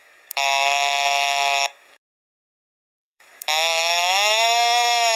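Homemade 'Squeakie' test set squealing with a buzzy tone while the Retevis RT602 UHF walkie-talkie is tested on transmit. A steady tone stops just after the start, a second steady tone lasts about a second and a half, and after a pause a longer tone wavers and bends in pitch.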